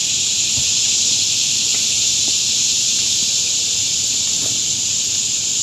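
A faint, steady high-pitched hiss, with a few soft low taps.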